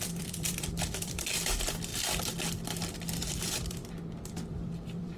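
Foil wrapper of a trading-card pack crinkling as it is handled, a dense run of crackles for about four seconds, then dying down to faint rustling.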